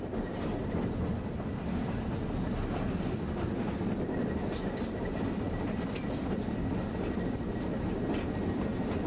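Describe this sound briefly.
ALCO RSD-1 diesel locomotive rolling slowly, heard from its cab: a steady engine rumble with wheels clicking over the rail.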